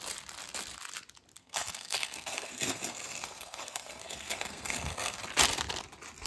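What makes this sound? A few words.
squeaky toy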